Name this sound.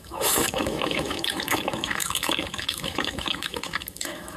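liquid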